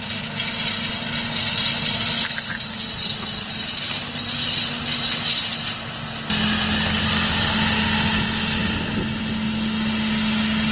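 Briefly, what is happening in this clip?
Large John Deere tractor's diesel engine pulling hard at a steady pitch as it draws a disc cultivator through stubble, with the noisy rush and rattle of the implement's discs working the soil.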